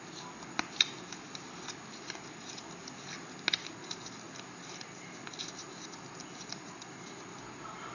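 Paper being folded and creased by hand: a few sharp crackles, loudest about half a second in and again about three and a half seconds in, over a steady background hiss.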